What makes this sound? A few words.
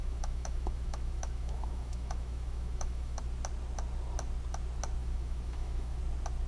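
camera autofocus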